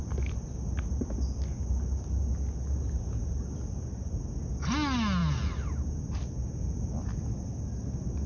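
Steady high-pitched insect chirring over a low rumble, with a brief falling whine about four and a half seconds in.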